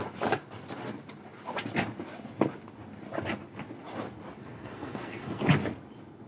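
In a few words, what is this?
fabric rustling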